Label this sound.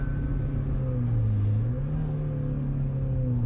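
race car engine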